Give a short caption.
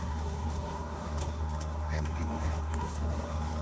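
Fishing boat's engine running steadily at idle, a low even hum throughout, with a few short sharp knocks and brief voices over it.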